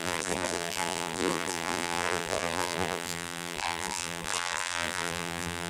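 Small metal hardware and tools clinking and rattling as someone rummages for a lost screw. There are many light clicks, then a louder rattle about four and a half seconds in.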